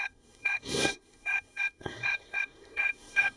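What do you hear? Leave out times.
XP Deus metal detector sounding a target signal.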